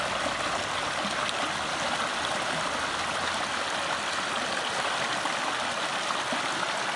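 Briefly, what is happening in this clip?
Small rocky creek flowing steadily over stones.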